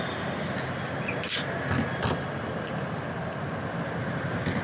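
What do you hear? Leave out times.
A few separate keystrokes on a computer keyboard, typed in small groups, over faint room noise.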